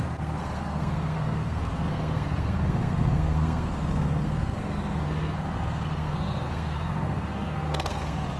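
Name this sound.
traffic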